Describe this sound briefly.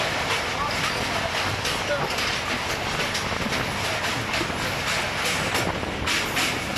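Passenger train crossing a steel truss rail bridge, heard from the carriage side: a steady rumble with dense, rapid clattering of wheels on the rails.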